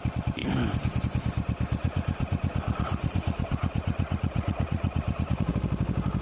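Kawasaki Ninja 650R's parallel-twin engine running at low revs as the bike rolls slowly, a steady rapid pulsing exhaust note that grows a little fuller near the end.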